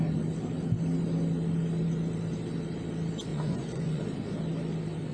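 Car driving, its engine and road noise making a steady low hum, with a single brief knock about a second in.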